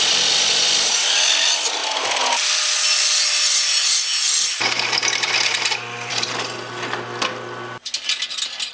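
Abrasive chop saw cutting steel for about three seconds, then an angle grinder on steel. After that comes a drill boring into a wooden block, with a steady motor hum, and a run of clicks near the end.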